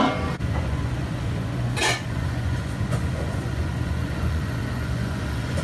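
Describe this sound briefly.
Metal cookware clattering.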